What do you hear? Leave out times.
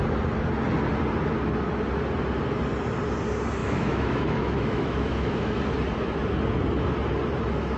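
Steady machine hum with a constant rushing noise, unchanging throughout.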